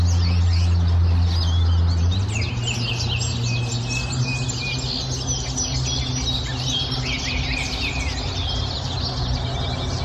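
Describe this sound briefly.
A flock of small finches, which the observer takes for yellow finches (American goldfinches), chirping and twittering constantly in the trees.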